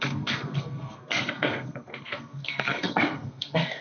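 A deck of oracle cards being shuffled by hand, a quick, irregular run of papery flicks and taps, with a card laid down on the wooden table near the end.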